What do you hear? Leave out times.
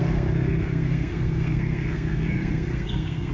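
Steady low rumble of outdoor background noise, with a few short, high, falling chirps.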